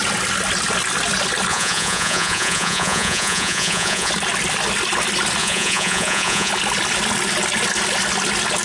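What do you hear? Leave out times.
Backyard pond waterfall: water spilling steadily over a stone spillway ledge and falling in a sheet, a continuous even splashing and trickling.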